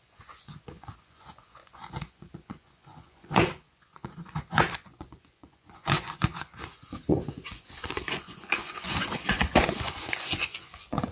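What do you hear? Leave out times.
A cardboard toy box and its packaging being handled and opened: irregular rustling and tearing with many sharp clicks and knocks.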